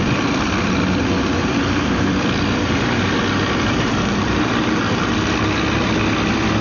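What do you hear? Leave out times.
Tractor engines and a trailed forage harvester running steadily under load while chopping maize, a constant low engine hum over a noisy whir.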